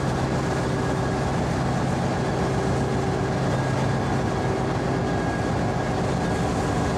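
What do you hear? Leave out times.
Harbour tug's diesel engines running under load in a steady, unbroken drone while it pushes against a ship's hull during berthing.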